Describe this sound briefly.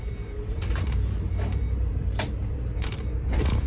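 Iveco Crossway Line bus with Cursor engine and ZF six-speed gearbox under way, heard from the driver's cab as a steady low engine rumble. Several sharp rattles and knocks sound through it.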